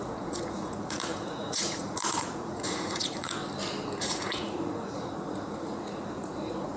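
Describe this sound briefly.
Cooked blue swimmer crab eaten by hand up close: many irregular sharp clicks and crunches of shell being bitten and cracked apart, with chewing.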